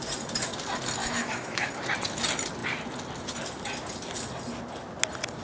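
Dogs whimpering in short scattered bursts, with one short sharp sound about five seconds in, the loudest moment.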